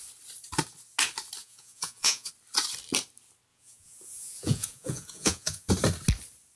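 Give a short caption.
Plastic DVD cases being handled: a string of sharp clicks and knocks with short bursts of rustling, as cases are picked up, flipped and set down.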